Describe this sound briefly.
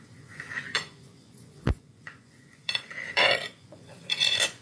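Crockery and cutlery on a hard counter.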